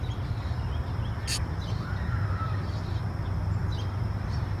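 Outdoor ambience: a steady low rumble with faint scattered bird chirps. A short sharp high sound comes about one and a half seconds in, and a faint thin call slides slightly downward a little after two seconds.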